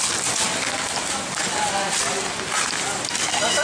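Horses walking on a dirt trail, their hooves giving irregular short knocks, with faint voices in the background.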